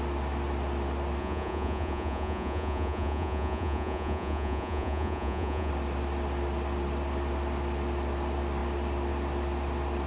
Montreal: Landsdowne Ave (Westmount) - Landsdowne Ave (Westmount)
equipment used: Marantz
Landsdowne street apartment building large central air conditioner unit